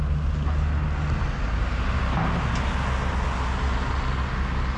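Outdoor street ambience: a steady low engine drone, as of a motor vehicle or machine running nearby, under a constant outdoor hiss. A short swish comes about halfway through.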